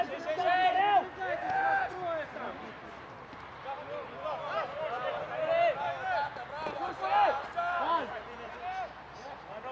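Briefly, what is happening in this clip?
Footballers shouting and calling to one another across an open pitch in short bursts, with a few sharp thuds of the ball being kicked.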